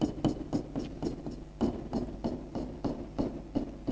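Pen tip on an interactive smart board screen, tapping and scraping in quick short strokes about three to four times a second as a row of hatch marks is drawn.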